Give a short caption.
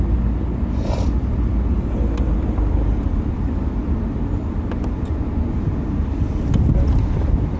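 Car cabin noise while driving.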